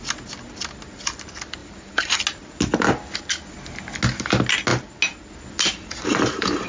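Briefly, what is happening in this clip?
Irregular clicks and clinks of small metal reel parts and tools being handled, as an Ambassadeur 2500C baitcasting reel is worked on by hand. The clicks come in a few louder clusters.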